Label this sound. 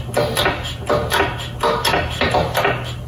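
hydraulic press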